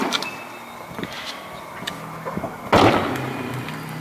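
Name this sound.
car door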